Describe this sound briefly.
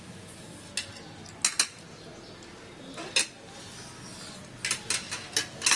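Metal spoons and a ladle clinking against enamel plates and a steel pot.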